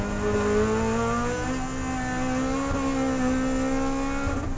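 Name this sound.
car engine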